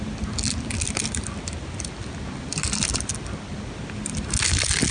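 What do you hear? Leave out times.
Polished stone beads and cabochons clicking and rattling against each other as fingers handle and shuffle them, with rubbing on a leather surface. The sound comes in short irregular spells with quiet gaps between them.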